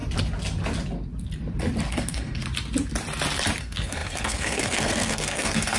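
Paper napkin being handled and crumpled in the hands: a dry crinkling that grows louder in the second half.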